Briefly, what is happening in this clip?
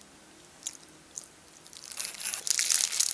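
Close-miked eating of a steamed siopao asado bun: the paper wrapper round it crinkles loudly in four bursts, with soft chewing and mouth sounds in between.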